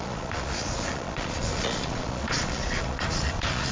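Chalk faintly scratching and tapping on a blackboard as a word is handwritten, with a scatter of light ticks as the chalk strikes and lifts.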